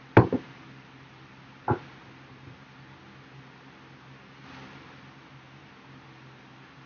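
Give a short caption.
Stemmed beer glass set down on a table.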